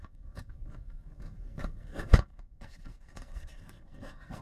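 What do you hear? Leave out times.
Cardboard toothpaste carton being handled and opened and the plastic tube pulled out.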